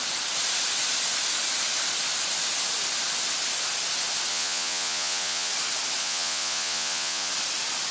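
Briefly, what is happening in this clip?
A waterfall pouring over a stone weir into a pool, making a steady, unbroken rushing hiss of falling water.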